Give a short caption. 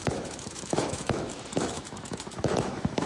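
Fireworks and firecrackers going off.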